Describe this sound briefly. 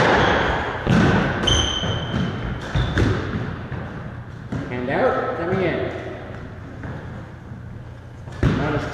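Squash rally in an enclosed court.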